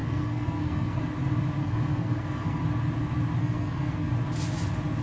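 Steady low mechanical hum with a faint held tone, running unchanged; a short hiss near the end.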